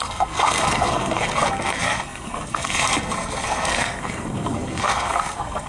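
Water rushing and splashing along the hull of a 1964 Mercator 30 sailboat under sail, swelling in surges about once a second. Near the end the sound cuts out suddenly and a single click follows.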